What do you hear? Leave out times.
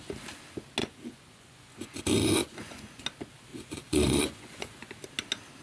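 Freshly honed blade of a Lee Valley Little Shaver shaving wood off a pencil.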